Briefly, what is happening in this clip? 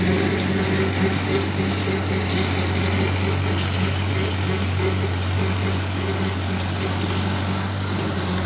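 Massey-Harris 22 tractor's four-cylinder engine running steadily as it drives across a field.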